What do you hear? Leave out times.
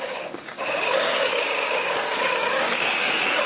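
Small 550-size electric motor and gear drivetrain of a 1/8 scale RC Land Rover Defender crawler whirring as it climbs over rock, with scattered clicks and scrapes of the tyres and chassis on stone.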